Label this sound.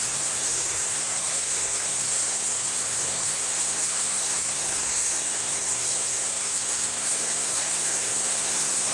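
rain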